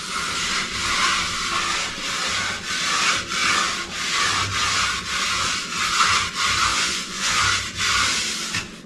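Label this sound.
float on render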